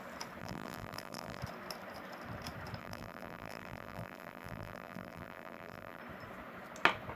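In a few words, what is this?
box spanner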